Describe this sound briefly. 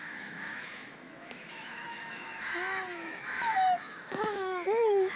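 Black swans calling.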